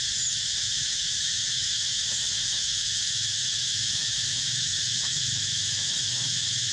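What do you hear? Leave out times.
Dense insect chorus, a steady high-pitched drone that holds at one level without a break.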